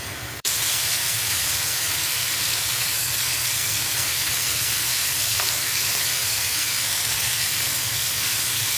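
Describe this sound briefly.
Seasoned meat chunks sizzling hard in a hot nonstick skillet as they are stirred and turned with a spatula.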